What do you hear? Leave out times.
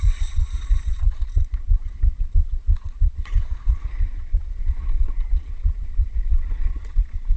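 Low, uneven rumble and buffeting on a body-worn camera's microphone, from wind and motion on a small boat at sea.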